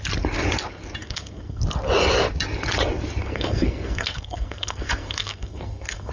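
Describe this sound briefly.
Close-miked mouth sounds of a person eating rice and curry by hand: chewing and wet smacks throughout.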